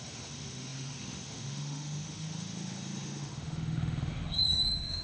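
A motor vehicle engine running with a low pulsing hum that swells toward the end, under a steady high pulsing hiss. A short, sharp high whistle-like tone sounds near the end.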